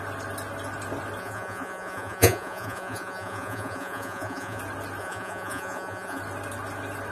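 Air bubbling steadily through an aquarium's air-driven sponge filters and airline, a soft watery fizz over a steady low hum. One sharp knock about two seconds in.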